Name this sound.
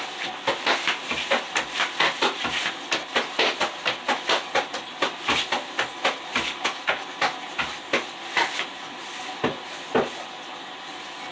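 clicks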